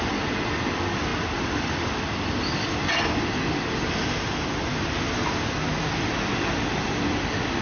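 CSX intermodal freight train rolling past, its flatcars loaded with highway trailers giving a steady noise of wheels on rail. There is a brief sharp metallic clank about three seconds in.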